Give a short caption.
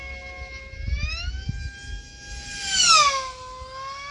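Electric pylon-racing model plane's motor and propeller whine. The high tone rises, holds.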